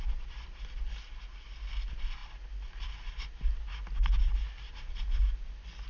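Wind rumbling on the microphone of a skier moving downhill, over the hiss and scrape of skis sliding on packed snow, with a brief click about four seconds in.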